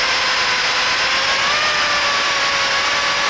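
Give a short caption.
Micro FPV quadcopter's HGLRC 1104 7500kv brushless motors and Gemfan 3018 props whining steadily over a hiss of prop wash, heard from a camera on board.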